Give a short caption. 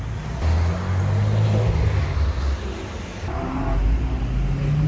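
Performance cars accelerating hard past one after another, engine and exhaust note rising through the gears in repeated sweeps. Sudden cuts break between the passes.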